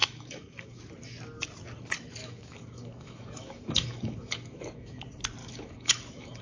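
A person chewing grilled Korean short rib (galbi) close to the microphone: short wet mouth clicks and smacks every second or so over a low steady hum.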